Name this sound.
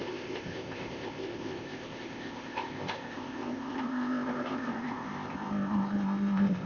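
miniature train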